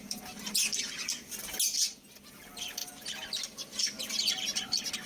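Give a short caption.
A small flock of caged budgerigars and lovebirds chattering, with many quick, high chirps and squawks overlapping throughout.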